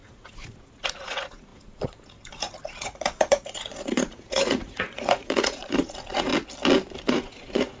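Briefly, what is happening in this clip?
Close-miked biting and chewing: a dense run of crisp crunches and clicks with brief pauses.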